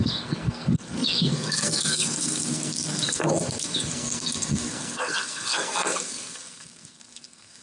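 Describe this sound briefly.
Steak sizzling on a hot gas grill's grates, with a metal spatula clicking and clinking against them.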